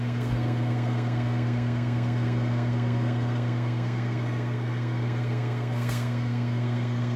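A steady low motor-like hum over a faint airy hiss, with one light click about five and a half seconds in.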